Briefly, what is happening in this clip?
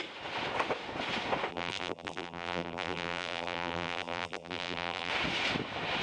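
Passenger train running along the track, heard from inside a carriage at an open window: a steady rumble and rattle of wheels on rail.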